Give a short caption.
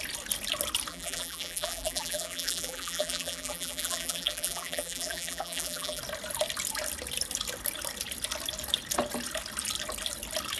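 Aquarium water trickling and bubbling steadily, with many small drips and splashes.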